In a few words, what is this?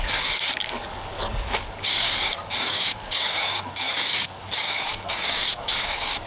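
spray paint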